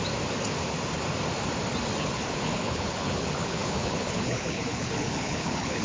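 Floodwater rushing over and around the piers of a submerged concrete bridge: a steady, even rush of water with no breaks.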